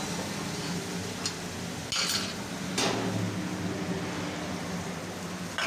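Curry simmering in a pan over a low steady hum, with a few clinks and knocks of a bowl and utensils being handled at the pan, the loudest about three seconds in.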